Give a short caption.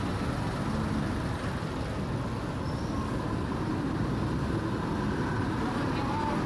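Steady street traffic noise with vehicle engines running.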